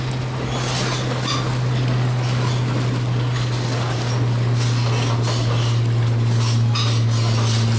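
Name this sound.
motorboat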